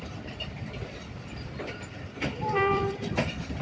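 Passenger train running along a station platform: a steady low rumble with the knock of wheels over rail joints. A short, steady high tone sounds for about half a second just under three seconds in.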